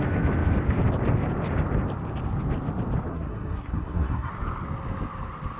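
Wind rushing over the microphone of an electric motorcycle ridden through heavy rain, with spray and raindrops off the wet road. The rush eases over the last few seconds as the bike slows.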